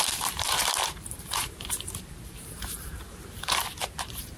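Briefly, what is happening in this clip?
A 5x5x5 Rubik's cube being turned by hand. Its layers rotate in short, irregular bursts of plastic rasping and clicking.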